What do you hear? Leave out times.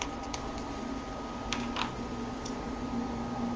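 Pages of a comic book being handled and turned, with short papery rustles in a few brief clusters.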